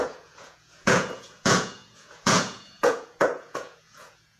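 A freshly inflated, firm basketball bouncing about seven times at an uneven pace, each bounce a sharp hit with a brief ring.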